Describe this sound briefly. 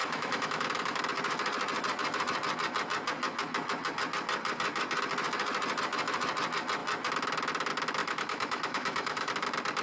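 Twin custom-built .308-calibre M1919 belt-fed machine guns firing together in one long continuous burst of rapid shots.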